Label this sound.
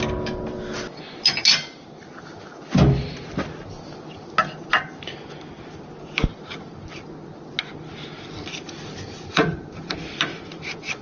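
impact driver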